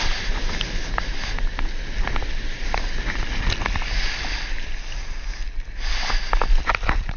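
Whitewater rushing and spraying around a surfboard riding a small breaking wave, with a heavy low rumble of wind and water buffeting the camera's microphone. Scattered sharp ticks of spray hit the camera housing.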